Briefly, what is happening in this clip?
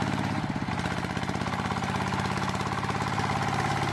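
Small engine chugging into life.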